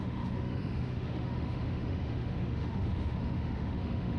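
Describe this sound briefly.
Coach engine running steadily on the highway, heard from inside the driver's cab.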